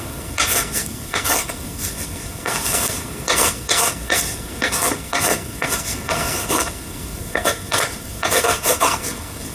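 Pen writing by hand: faint, short, irregular strokes.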